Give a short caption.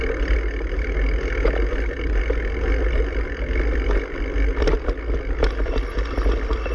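Bicycle riding over a rough dirt road, heard through an action camera on the bike: a steady rumble of wind buffeting the microphone and tyres rolling over the ruts, with a few sharp clicks and rattles.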